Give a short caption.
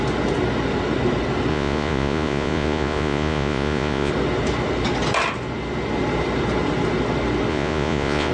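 Utensil clinks and scrapes in a pot of beef stroganoff gravy heating on the stove, over a steady background hum.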